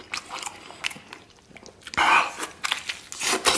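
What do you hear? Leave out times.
A person biting into and chewing a whole braised pork knuckle held in the hands, tearing off tender skin and meat. The eating sounds come in uneven bursts.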